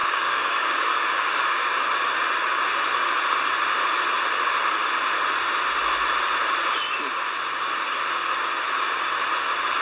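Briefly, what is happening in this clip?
Steady, even hiss with no distinct sounds standing out of it.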